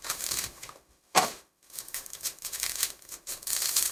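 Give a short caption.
Plastic trading-card pack wrapper being torn open and crinkled as the cards are pulled out.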